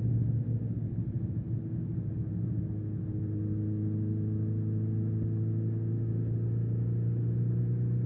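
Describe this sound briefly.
Kawasaki Z900RS inline-four engine pulling the motorcycle along at steady cruising revs.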